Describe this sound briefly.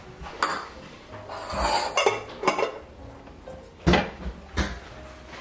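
Cookware and utensils clattering as they are handled.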